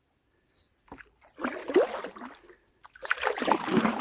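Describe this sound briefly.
Paddle strokes in calm river water.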